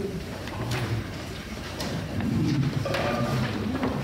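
Soft rustles of a conductor's paper score pages being handled and leafed through, with a few brief paper crackles, over faint low murmuring voices.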